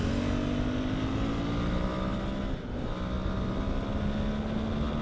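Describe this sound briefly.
Husqvarna FE 501's single-cylinder four-stroke engine pulling hard under acceleration, its pitch rising.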